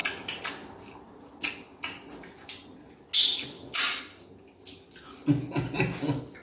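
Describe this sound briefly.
Wet eating noises from fufu and egusi soup being eaten: scattered short squishy clicks and smacks.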